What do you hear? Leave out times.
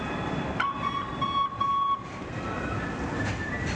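Chicago 'L' rapid-transit train pulling into an elevated station, with a steady rumble, high squealing tones that shift in pitch, and a few sharp clicks.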